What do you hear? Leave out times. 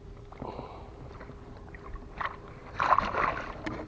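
Small waves lapping and sloshing close to the microphone.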